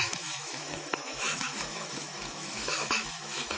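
Knitting needles clicking against each other three times as ribbon yarn is knitted and wrapped around the needle, with faint soft rustling of the yarn between the clicks.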